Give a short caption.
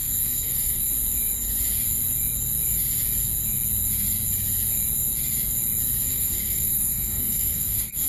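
Ambient chorus of crickets and other insects: a steady high-pitched trill with a regular pulsing chirp repeating through it.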